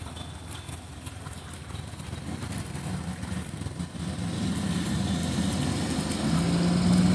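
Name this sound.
vehicle engine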